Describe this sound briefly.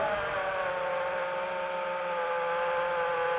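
Multirotor drone's motors and propellers whining steadily as it flies.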